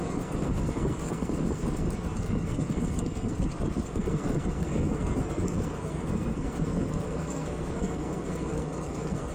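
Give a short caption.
A motor vehicle running steadily as it keeps pace alongside the horse, with engine and road noise throughout.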